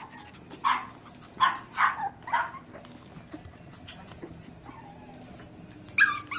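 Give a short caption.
Peekapoo puppies yapping in short, high yips a few at a time.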